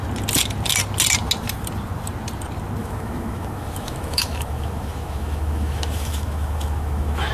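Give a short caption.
A hammer pounding a dog-proof raccoon trap into the ground.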